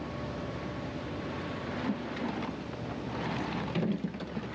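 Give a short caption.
Boat engine running steadily under way, with wind and water noise.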